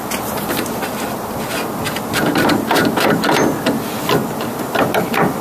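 An irregular run of sharp clicks and knocks from a roof-rack crossbar clamp being handled and adjusted by hand, starting about halfway through, the loudest a few seconds apart.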